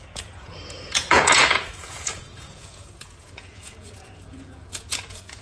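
Kitchen knife cutting through a handful of fresh leafy greens with their stems: a short burst of crisp cutting and leaf rustle about a second in, then a few faint light clicks near the end.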